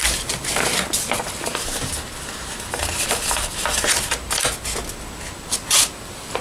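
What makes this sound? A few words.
paper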